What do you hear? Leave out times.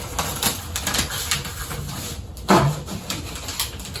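Sheets of paper rustling and crinkling faintly as they are handled and leafed through.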